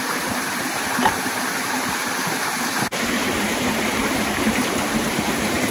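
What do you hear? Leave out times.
Spring water spilling from a pipe outlet down a rock face into a creek as a small waterfall.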